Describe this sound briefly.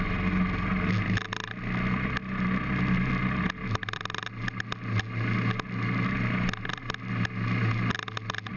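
KTM trail motorcycle engine running under way on a dirt track, its pitch rising and falling in steps as the rider accelerates, backs off and changes gear.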